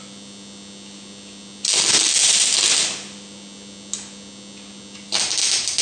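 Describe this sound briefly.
Arc welding with a homemade welder built from stacked UPS transformers: the rod strikes an arc on steel in about a dozen short crackling bursts.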